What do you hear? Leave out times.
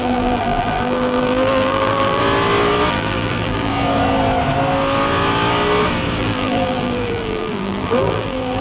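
Audi R8's V10 engine heard from inside the cabin while lapping a race track, its pitch climbing under acceleration and falling back with gear changes and lifts.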